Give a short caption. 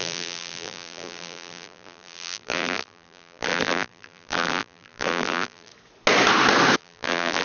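Latex balloons bursting one after another.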